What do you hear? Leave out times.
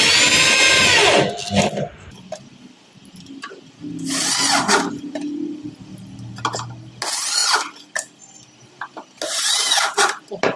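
Corded electric drill with a screwdriver bit driving wood screws through a drawer lock into 18 mm plywood. The motor whines in four runs.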